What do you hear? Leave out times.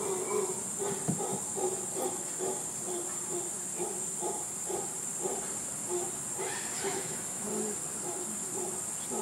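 Distant mantled howler monkeys calling in a rhythmic run of low, pulsed roars, over a steady high-pitched insect drone.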